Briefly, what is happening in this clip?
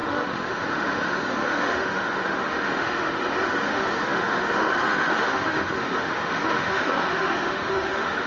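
Motorbike riding along a gravel track.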